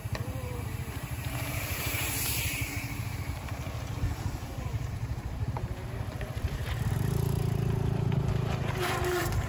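Bicycle rolling over a rough, rocky trail: a steady rattle and rumble from the tyres and frame. A low steady hum joins about two thirds of the way through.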